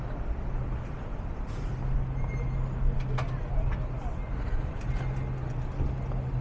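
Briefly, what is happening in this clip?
City street traffic: a steady low hum of passing cars.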